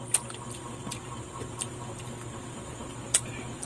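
Close-up eating sounds of a person chewing slices of mango: wet mouth and lip smacks, with a few sharp clicks, the loudest a little after three seconds in.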